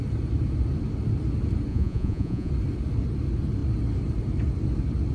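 Steady low cabin rumble of an airliner in flight on its landing approach, heard from inside the passenger cabin.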